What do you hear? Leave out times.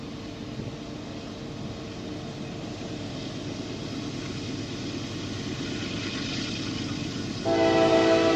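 Norfolk Southern diesel freight locomotive approaching, its rumble growing steadily louder.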